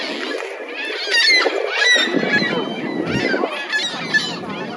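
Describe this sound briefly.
A flock of waterbirds calling: many short, high calls overlapping.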